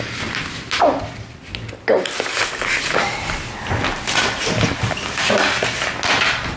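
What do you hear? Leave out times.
Handling sounds of a paper book on a wooden table: pages being turned and small knocks.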